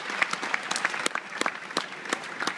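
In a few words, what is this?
audience applause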